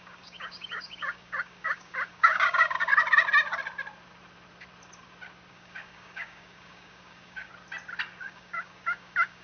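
Wild turkey tom gobbling loudly twice, each gobble a rattling call of about a second and a half. Each gobble comes right after a run of short, evenly spaced yelps.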